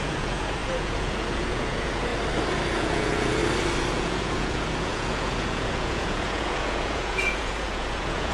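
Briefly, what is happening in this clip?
Busy street traffic from cars and motorbikes, a steady rush of noise with indistinct voices.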